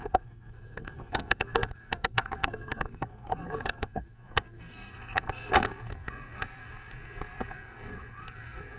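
Tandem paraglider launch heard through the camera's microphone: a run of sharp knocks and thumps as the pair run across the grass, then a steadier wind rush once the wing lifts them off, about halfway through.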